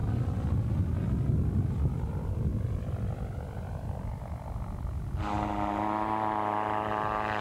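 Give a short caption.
Volkswagen flat-four-engined gyrocopter flying overhead: a loud engine and propeller drone whose pitch slowly shifts as it passes.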